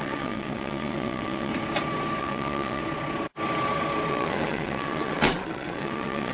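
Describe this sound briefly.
A farm vehicle's engine running steadily while round hay bales are being put out.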